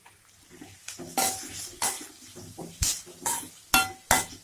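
A spoon stirring onions and tomatoes in a metal pan, knocking against the pan about half a dozen times with short metallic rings, over a faint sizzle of the sauté.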